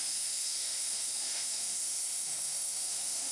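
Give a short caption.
Helicopter turbine engine running at ground idle on the pad: a loud, steady hissing whine that does not change.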